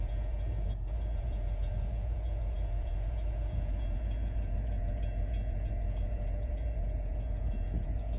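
Union Pacific freight train's diesel locomotive running as it nears the crossing, a loud, steady low rumble. Over it the grade-crossing warning bell rings in rapid, even strokes.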